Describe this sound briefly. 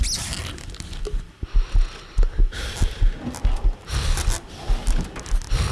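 Close, detailed foley for a crawling snail: small irregular clicks, crackles and rustles.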